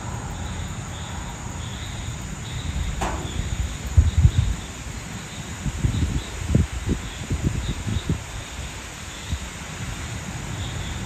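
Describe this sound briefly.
Crickets chirping in a steady, even run of high, short pulses.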